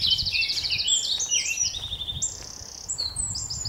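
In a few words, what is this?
footsteps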